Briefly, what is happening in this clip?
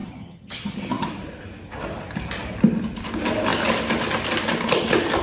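Rolled-up paper banknotes being shaken out of a cut-open plastic coin bank, rustling and dropping onto a pile of notes and coins on a tiled floor.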